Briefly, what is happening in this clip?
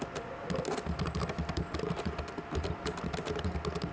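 Typing on a computer keyboard, rapid keystroke clicks in runs broken by short pauses, over a faint steady hum.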